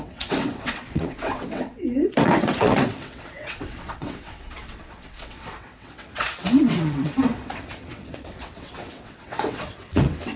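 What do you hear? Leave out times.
Toddlers babbling and calling out wordlessly, mixed with the rustle and knocks of a cardboard box and plastic toy parts being unpacked.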